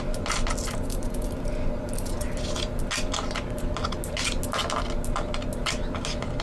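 Loose coins clinking and clicking against one another as they are slid across paper on a table and counted, in irregular taps, with a faint steady hum underneath.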